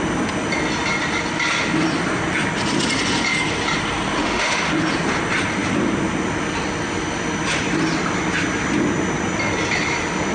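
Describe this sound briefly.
Double-action mechanical power press running an automatic blank-and-draw line on stainless steel coil: a steady machine din with repeated metallic knocks and clinks.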